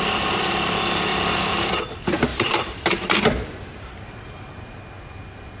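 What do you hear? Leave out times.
Brother Z-8560A industrial zigzag lockstitch machine sewing at speed in two runs.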